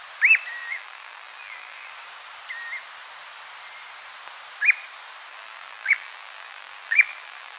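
Ringed plover calling: short, clear, rising whistles given singly every second or so, four loud ones and a couple of softer, flatter notes, over a steady hiss of background noise.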